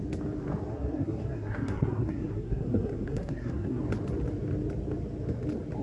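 Birds calling in woodland, including a low, repeated cooing call, with scattered crackles of dry leaf litter and a single thump about one and a half seconds in.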